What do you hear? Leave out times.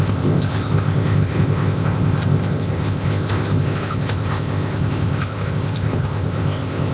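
Small gasoline engine of a Tomorrowland Speedway go-kart style car running steadily while the car is driven along the track, heard from on board.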